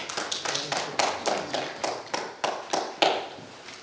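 A few people clapping unevenly, fading out after about three seconds.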